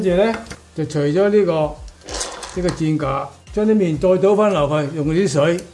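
A man speaking Cantonese in short phrases.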